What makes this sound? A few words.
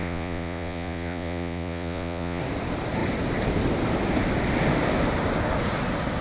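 ocean waves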